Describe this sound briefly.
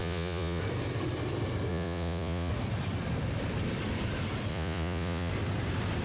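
A Norfolk Southern intermodal train led by GE ES40DC and C44-9W diesel locomotives approaches and passes at speed.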